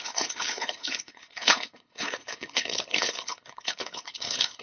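Packaging crinkling and rustling as it is handled and unwrapped: a dense run of crackles with a brief pause about two seconds in.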